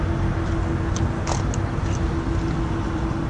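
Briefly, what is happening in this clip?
Steady electrical hum of a Tesla charging at a Supercharger: a constant mid-pitched tone over a low rumble.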